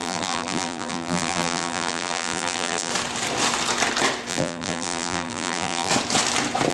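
Crinkling and rustling of the wrapping around a new toolmaker's vise as it is dug out of its small cardboard box by hand, with scattered light ticks and one sharper click a little past halfway.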